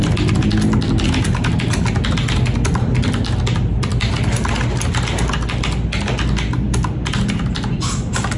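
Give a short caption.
Fast continuous typing on a Qwerkywriter typewriter-style mechanical keyboard: a dense, unbroken stream of key clicks.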